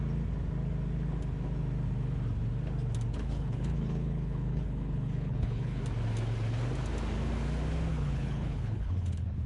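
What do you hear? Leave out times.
Off-road vehicle engine running under way on a dirt trail, its pitch rising and falling as the throttle opens and closes.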